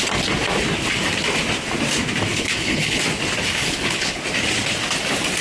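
Goats feeding on leafy branches in a raised slatted wooden pen: irregular light clicks, taps and rustles of hooves on the slats and leaves being pulled, over a faint steady background hiss.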